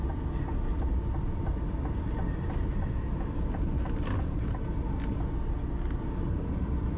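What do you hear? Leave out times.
Lorry engine and road noise heard from inside the cab while driving: a steady low rumble.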